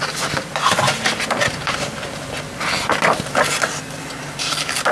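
A book being opened and its paper pages turned by hand: soft, irregular rustling and flapping of paper, with louder page sounds about three seconds in and again near the end.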